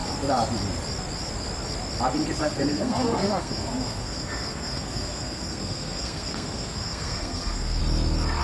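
Crickets trilling steadily, a high pulsing chirr that runs without a break, with a low hum coming in near the end.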